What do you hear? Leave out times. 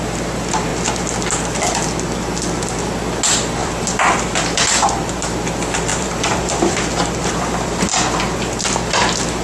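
Bengal cats' claws scratching and catching on a cat tree's sisal-wrapped posts and plush platforms as they climb and bat at toy mice: a run of irregular scratches and taps, a few of them louder.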